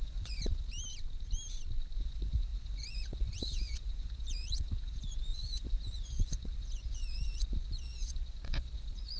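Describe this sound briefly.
Rapid, high-pitched mouse-like squeaks: many short squeaks that bend up and down in pitch, in quick strings with brief pauses, typical of a mouse-squeak call used to lure a fox. A low rumble runs underneath.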